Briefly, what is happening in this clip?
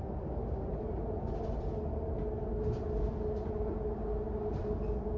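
Interior sound of a Scania K280UD double-decker bus on the move, heard from the lower deck: the diesel engine runs steadily under a continuous low road rumble.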